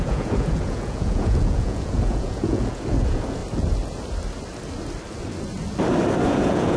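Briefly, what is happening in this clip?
Thunder rumbling over heavy rain.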